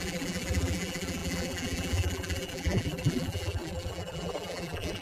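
A steel bucket rattling from vibration, a fast, even, steady rattle.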